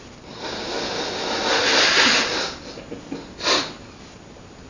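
Noisy breathing through the nose while drinking: a long hissing breath of about two seconds that swells, a few faint ticks, then a short sharp snort near the end.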